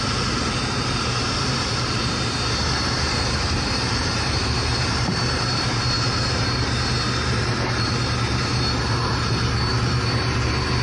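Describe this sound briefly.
DeWalt cordless drill running steadily with a high motor whine, spinning a foam buffing pad loaded with rubbing compound against a faded plastic headlight lens.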